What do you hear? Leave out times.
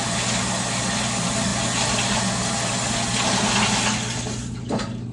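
A kitchen tap running steadily into a sink, used to rinse shrimp.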